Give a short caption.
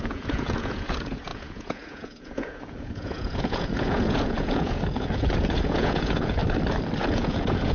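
Mountain bike ridden fast down a dirt singletrack: knobby tyres rolling over dirt and roots with the bike rattling and clattering in quick, dense clicks.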